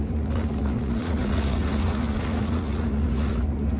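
Paper sandwich wrapper rustling and crinkling as it is handled, from about half a second in until shortly before the end, over a steady low hum.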